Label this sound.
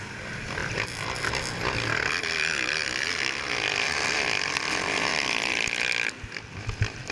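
dirt bike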